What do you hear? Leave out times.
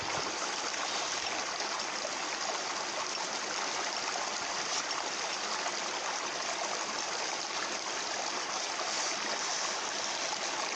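Flowing water rushing steadily, an even hiss without pauses or changes.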